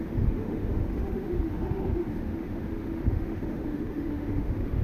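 Spiced tomato masala frying in an aluminium kadai over a gas burner: a steady rumbling hiss, with a few low knocks of a metal spatula stirring it.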